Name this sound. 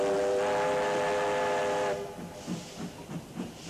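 steam locomotive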